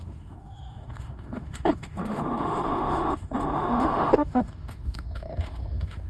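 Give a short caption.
Hens pecking at a watermelon wedge, their beaks striking the flesh and rind in sharp, scattered taps.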